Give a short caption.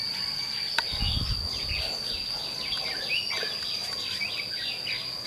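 Red-whiskered bulbuls calling in short chirpy phrases, over a steady high-pitched insect drone.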